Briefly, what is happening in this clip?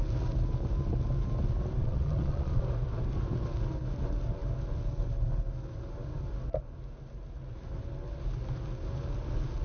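Onewheel electric board riding over grass: the hub motor's whine rises and falls in pitch as the speed changes, over a heavy low rumble of the tyre and air on the board-mounted microphone.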